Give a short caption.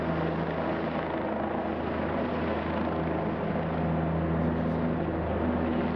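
Helicopter flying with a rescue load on a long line, its rotor and turbine engine running steadily.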